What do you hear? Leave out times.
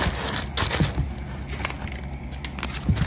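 Packing materials in a cardboard shipping box being pressed and moved by hand, in an uneven run of crackles, crunches and scrapes: blue crinkle-paper shred, foam packing peanuts and kraft paper.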